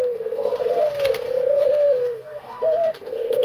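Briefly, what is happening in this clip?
Several caged ringneck doves cooing over and over, their rolling coos overlapping with only short gaps between phrases.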